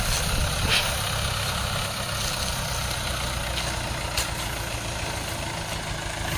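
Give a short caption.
Mahindra 575 DI tractor's four-cylinder diesel engine running while its hydraulic tipping trailer is raised to dump the load.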